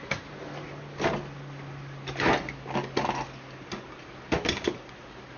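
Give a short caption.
A metal fork scraping and clicking in a bowl of crab filling and tapping as the filling is dropped onto a wonton wrapper on a sheet pan: a scatter of short, sharp clicks and scrapes over a steady low hum.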